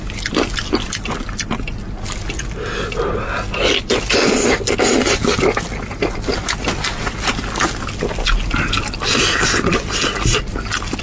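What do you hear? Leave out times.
Close-miked eating of a braised goat head: wet sucking, slurping, smacking and chewing as meat is pulled off the bone and eaten, in irregular bursts.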